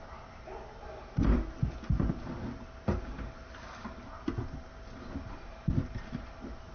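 A raw rack of pork ribs being handled on a metal baking sheet: irregular dull thumps and knocks as the meat is pressed, shifted and rubbed on the pan, the loudest about a second in.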